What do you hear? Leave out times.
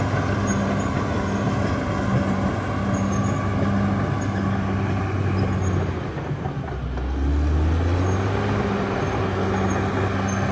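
Caterpillar D6R XL bulldozer's six-cylinder diesel engine running hard while the dozer pushes soil.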